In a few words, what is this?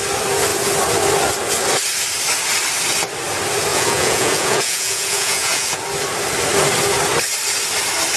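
plasma cutter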